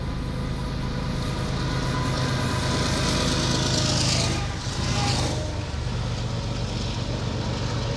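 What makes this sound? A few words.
freight train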